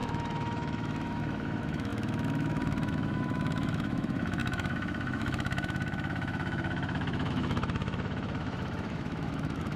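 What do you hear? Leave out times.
Single-cylinder diesel engines of two-wheel walking tractors running steadily under load as they pull loaded trailers through deep mud and water.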